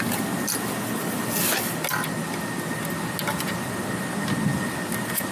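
Handling noises from an opened access keypad being put back in place: a handful of scattered light clicks and knocks of plastic and metal parts under the fingers, over a faint steady background.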